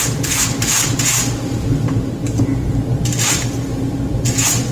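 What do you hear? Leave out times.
Tint brush stroking lightener paste onto a section of hair over aluminium foil.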